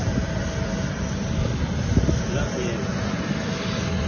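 Steady wind buffeting a handheld phone microphone, rumbling low, over a constant thin whine from a parked jet airliner, with faint voices.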